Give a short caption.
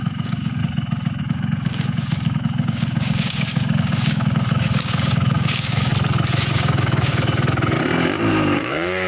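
Two-stroke Yamaha RX Special motorcycle engine revving hard under a heavy load of teak logs on an uphill dirt track, its pitch surging up and down.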